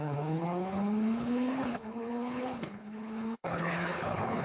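Skoda Fabia S2000 rally car's naturally aspirated four-cylinder engine accelerating hard, its pitch climbing, dropping at a gear change about two seconds in, then climbing again. It cuts off abruptly about three and a half seconds in and is replaced by a Mitsubishi Lancer Evo rally car's engine running as it approaches.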